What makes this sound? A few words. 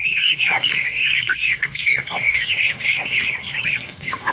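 chicks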